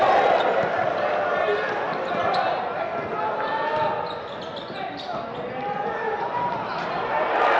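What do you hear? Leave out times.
Live basketball game in a gym.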